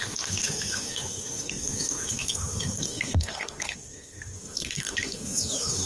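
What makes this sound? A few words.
water pouring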